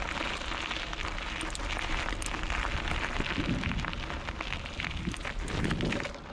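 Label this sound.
gravel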